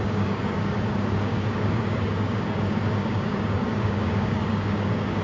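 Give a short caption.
Steady mechanical hum of a running appliance motor.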